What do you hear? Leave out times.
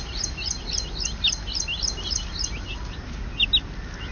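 Baby chicks peeping constantly in short, high, shrill notes.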